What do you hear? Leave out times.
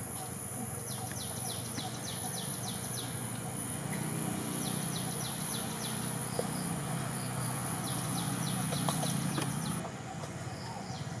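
Forest insects buzzing in a steady high-pitched drone, with repeated runs of rapid chirping ticks.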